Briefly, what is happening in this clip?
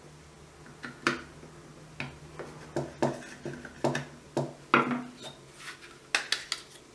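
Screwdriver and metal parts of a Sig Sauer P226 pistol frame clicking and clinking as the grip screws are undone and the grip plates lifted off: irregular light metallic clicks and taps, several of them louder.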